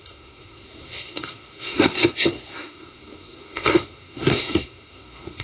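Plastic DVD and Blu-ray cases clacking as they are handled and swapped. There are a few scattered clicks from about two seconds in, and one sharp clack about three quarters of the way through.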